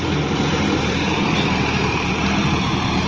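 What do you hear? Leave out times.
Sonalika DI-50 RX tractor's diesel engine running steadily as it works a flooded, muddy paddy field, its note shifting a little a couple of times and growing slightly louder in the later part.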